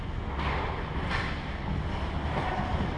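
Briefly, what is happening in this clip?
Ice hockey play on a rink: skate blades scraping and carving the ice over a steady rink noise, with a few sharp clacks and scrapes of play.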